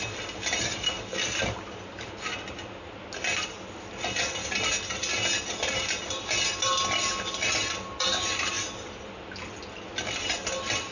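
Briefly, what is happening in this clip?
Steel spoon stirring sugar and water in a steel pot for sugar syrup, scraping and clinking against the metal.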